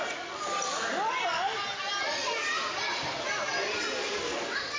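Many children's voices chattering and calling out over one another, a steady babble of overlapping high voices.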